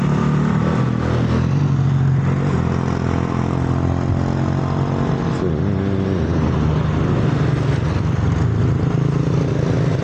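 Road traffic passing close on a bend: motorcycle and car engines running with a continuous low drone, the pitch shifting as vehicles come through.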